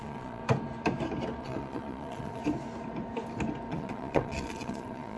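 A faint, steady machine hum with a few light clicks and knocks of handling, the loudest about a second in and again near the end.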